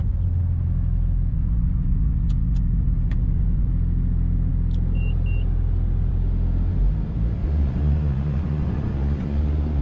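Combine harvester's diesel engine running steadily with a low hum, its note changing about six and a half seconds in. Two short high beeps sound about halfway through, with a few faint clicks.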